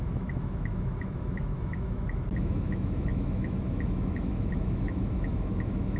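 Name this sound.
foil wrapper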